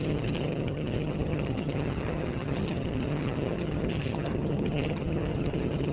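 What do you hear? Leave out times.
Mountain bike descending fast over a rocky, wet trail: a steady rumble of tyres on stone and wind buffeting the helmet camera's microphone, with scattered knocks and rattles as the bike hits rocks.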